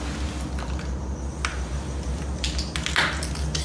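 Scattered faint clicks and scuffs over a low steady rumble, with one sharp click a little after three seconds in.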